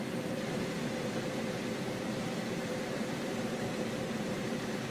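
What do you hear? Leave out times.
Combine harvester running steadily while harvesting corn, heard from inside the cab: an even machinery drone with a steady hum of a few pitched tones.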